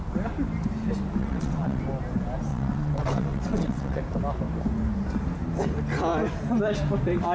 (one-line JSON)
{"title": "Mestni park, Slovenia - corners for one minute", "date": "2012-08-24 21:05:00", "description": "one minute for this corner: Mestni park", "latitude": "46.57", "longitude": "15.65", "altitude": "287", "timezone": "Europe/Ljubljana"}